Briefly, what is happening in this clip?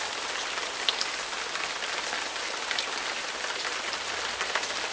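Steady rain falling on a surface: an even hiss with scattered sharp taps of single drops.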